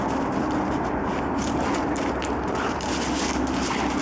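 Irregular crunching and scraping of feet moving in snow, with the loudest crunches about three and a half seconds in.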